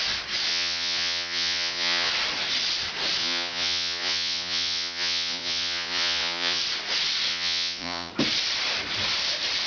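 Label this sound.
sanding sponge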